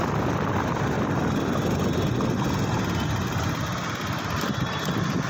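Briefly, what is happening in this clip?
A motorbike running on the move, with dense rushing road and wind noise and no clear engine note.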